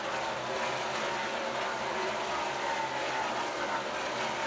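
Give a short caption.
A pack of NASCAR Sprint Cup stock cars' V8 engines passing one after another at race speed, their overlapping engine notes loud and continuous.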